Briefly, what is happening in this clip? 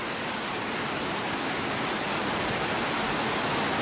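Nunobiki Falls' Ontaki waterfall pouring down a rock cliff: a steady, dense rush of falling water.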